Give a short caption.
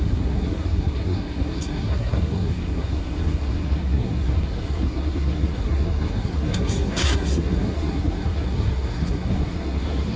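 Inside a truck cab while driving: the truck's engine and road noise make a steady low rumble.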